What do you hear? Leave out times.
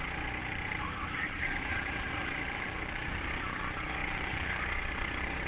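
Go-kart engine running under way, heard from the kart itself, its pitch rising and falling with the throttle through the corners.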